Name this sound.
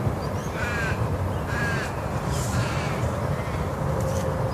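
crow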